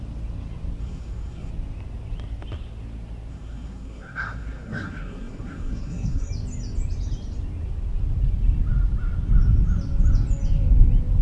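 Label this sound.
birds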